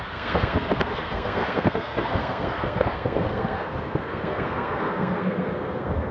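Steady rushing jet noise from the Red Arrows' formation of BAE Hawk jets passing overhead, with wind buffeting the microphone.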